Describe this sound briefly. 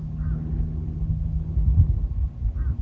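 A low rumble of wind on the microphone.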